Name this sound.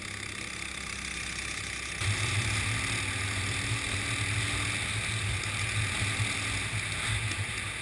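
go-kart engine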